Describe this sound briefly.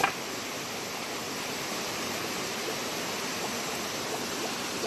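Steady rush of water running in a concrete spring-fed water tank.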